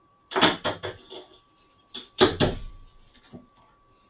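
Dry, stiff broomcorn stalks rustling and rattling as they are handled and pressed into the broom bundle, in two short bursts about two seconds apart.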